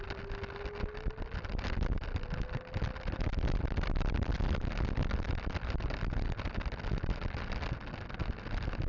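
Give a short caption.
Loud rumble and rattle with wind on the microphone of a camera moving along pavement, dense with small knocks.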